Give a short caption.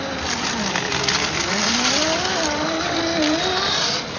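Axial SCX10 III RC rock crawler's electric motor and gearbox whining, the pitch rising and falling with the throttle as it climbs a rock ledge.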